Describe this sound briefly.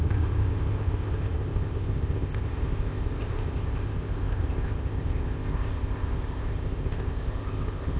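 ATV engine, the Yamaha Kodiak 700 used to tip the overturned machine back up, running steadily.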